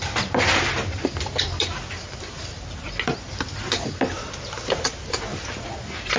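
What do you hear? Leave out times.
Plastic toy dump truck being moved across a concrete floor: irregular clicks and knocks from its plastic bed and wheels, over a faint low rumble.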